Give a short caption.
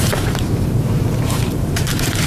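Heavy-duty aluminum foil packets being handled and set down on a tray: scattered light crinkles and clicks over a low steady hum.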